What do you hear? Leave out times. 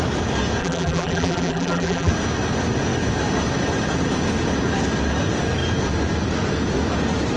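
New York City subway B train running along the tracks, heard from inside the car: a steady low rumble that does not let up, with faint steady high tones above it.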